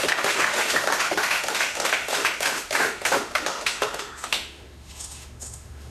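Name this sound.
applause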